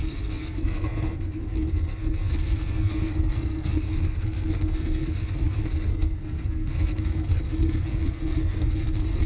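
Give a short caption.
Motorboat running at speed on a fast river: a steady engine drone over a low rumble and the rush of water against the hull.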